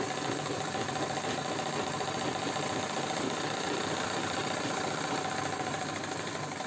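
Sewing machine running steadily, stitching a straight seam through a salwar cuff backed with canvas and foam; it slows and winds down near the end.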